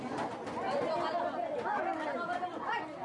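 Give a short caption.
Several people chattering and talking over one another, with a few sharp knocks from the knife chopping through the fish.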